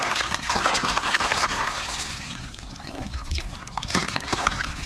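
Water splashing and sloshing in a plastic basin as a plastic toy crocodile is scrubbed and swished through it by hand, most vigorous in the first couple of seconds, then lighter.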